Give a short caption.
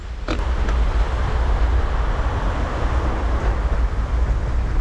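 Bicycle riding over a dirt forest trail: continuous tyre noise and wind buffeting on the microphone, with several sharp knocks and rattles from the bike as it hits bumps.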